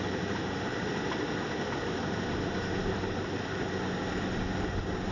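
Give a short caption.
Kubota combine harvester's diesel engine running steadily, a low hum that swells and fades a little over a constant wash of machine noise.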